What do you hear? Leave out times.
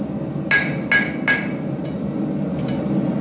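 Hand hammer striking red-hot angle iron on an anvil, in quick runs of three to five ringing blows.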